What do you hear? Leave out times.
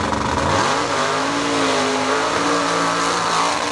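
Mud bog buggy's engine running at a low rumble.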